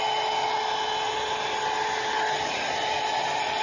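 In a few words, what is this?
hair dryer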